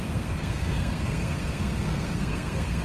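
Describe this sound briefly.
Cabin noise inside an Airbus A380 on the runway with its engines running: a steady low rumble with a faint steady high tone above it.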